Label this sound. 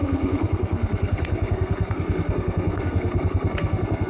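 scooter engine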